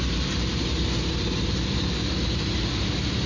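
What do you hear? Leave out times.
Steady low mechanical hum of shop background noise.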